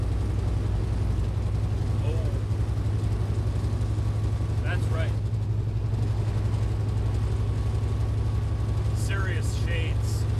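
Truck engine and road noise heard inside the cab while driving: a steady low drone. A few brief, faint voice sounds come over it.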